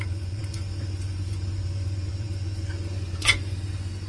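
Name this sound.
pump head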